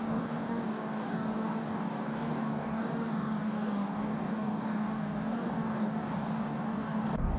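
A steady background drone with a low, level hum. A short knock comes near the end, followed by a deeper rumble.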